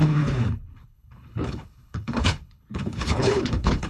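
Knocks, rattles and scrapes of gear being moved about in a boat's cockpit as it is tidied, with a loud scraping sound that rises and falls in pitch in the first second.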